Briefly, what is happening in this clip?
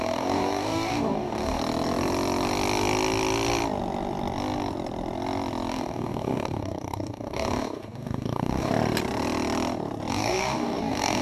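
Pit bike's small single-cylinder engine running on a trail ride, its note rising and falling over and over as the throttle is opened and closed.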